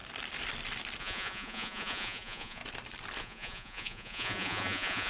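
Plastic shaker bag crinkling as it is handled with a raw pork chop and seasoned breading mix inside, louder near the end.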